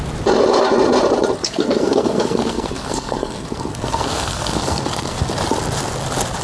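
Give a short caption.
Water sloshing and splashing in a basin as jaboticaba fruit are soaked and washed.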